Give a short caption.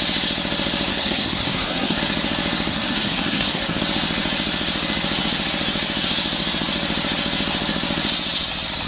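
Belt-driven circular saw bench running steadily while ripping a coconut-palm log lengthwise, its drive running with a fast knocking throb. The tone changes a few times as the blade enters and leaves the wood.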